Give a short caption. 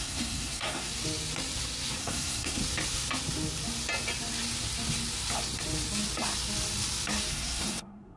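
Julienned carrot and green pumpkin (Korean zucchini) sizzling as they are stir-fried in oil in a nonstick frying pan.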